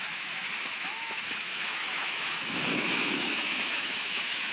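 Steady hiss of outdoor snow-slope noise, with a louder, lower rush of a snowboard sliding over packed snow close by, about three seconds in.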